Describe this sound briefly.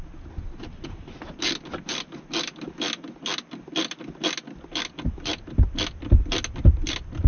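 A screwdriver and plastic dashboard trim being worked by hand.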